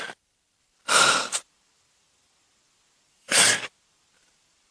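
A man crying in three short, breathy sobs, one at the start, one about a second in and one about three and a half seconds in, with dead silence between them.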